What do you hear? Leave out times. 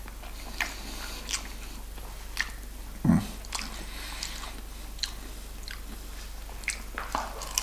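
Chewing and biting into crispy KFC hot honey fried chicken.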